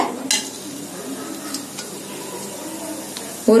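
Two pieces of cinnamon bark dropped into hot oil in a stainless-steel kadai: a sharp click about half a second in, then faint, steady sizzling with a few small ticks.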